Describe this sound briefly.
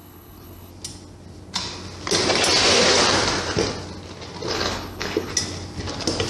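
Hand-operated lever corker with plastic jaws being worked to compress a natural cork and drive it into a glass wine bottle.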